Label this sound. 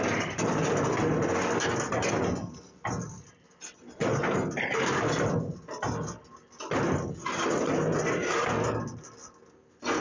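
truck grille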